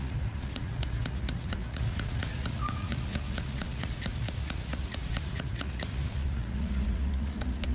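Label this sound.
tattoo needle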